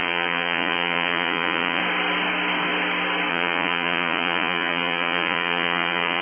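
Steady static hiss with a constant electrical hum under it, unchanging throughout, with no other sound.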